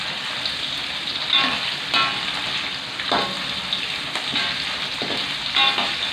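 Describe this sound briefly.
Chillies, shallots and garlic frying in oil in a steel wok, sizzling steadily, while a metal spatula scrapes and clacks against the wok as they are stirred.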